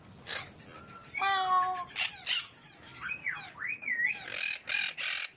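Downy parrot chicks calling: short chirps that glide up and down, then, from about two-thirds in, a fast run of harsh, raspy squawks, about four a second.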